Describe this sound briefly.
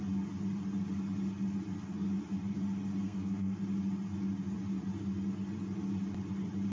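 Steady loud machine hum: a strong low tone over an even hiss, with no change in pitch or rhythm.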